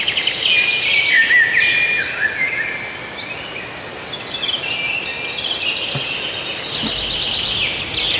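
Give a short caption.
Several songbirds singing.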